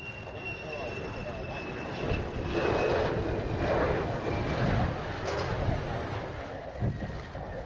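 An F-4EJ Kai Phantom II's twin J79 turbojets on landing: a high whine that falls slightly in pitch over a jet roar. The roar grows loudest about three seconds in as the jet passes low and close, then eases off as it settles onto the runway.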